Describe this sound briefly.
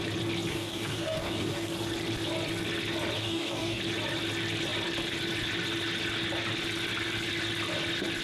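Hot oil sizzling steadily in a wok as fried eggplant pieces are lifted out with a ladle, over a steady low hum.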